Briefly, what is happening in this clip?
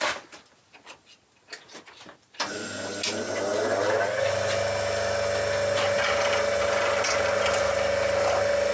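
A few light clicks.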